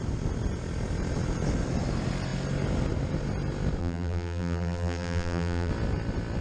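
KTM RC125's single-cylinder four-stroke engine running at a steady cruise on the move, with wind rushing over the helmet-mounted microphone.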